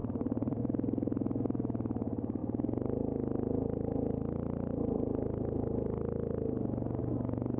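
Yamaha Grizzly ATV engine running at low speed under load, crawling over a rocky trail, with clattering and rattling from the machine and its loaded rack as it jolts over the rocks midway through.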